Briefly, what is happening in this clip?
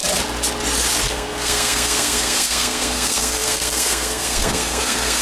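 Plastic bubble wrap rustling and crinkling as it is handled and pulled out of a cardboard box.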